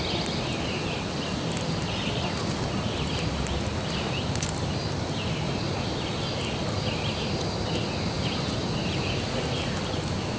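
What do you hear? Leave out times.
Small twig fire burning quietly with sparse faint crackles, over a background of faint repeated chirping.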